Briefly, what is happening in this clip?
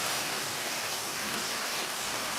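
Hail and heavy rain pelting down in a loud, steady hiss.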